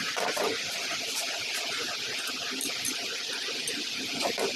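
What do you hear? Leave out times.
Metal bolts clicking and knocking against a steel TV wall-mount bracket as they are fitted and turned by hand: a few separate sharp clicks.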